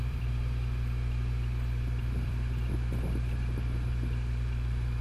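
A steady low rumble, with a few faint light metal clicks near the middle as the mounting tip is fitted onto the blade-changing tool by hand.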